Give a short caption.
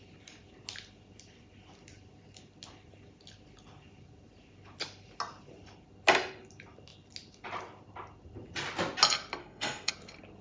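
Cooked crab being cracked and pulled apart by hand over a plate, with scattered sharp cracks, snaps and small clinks.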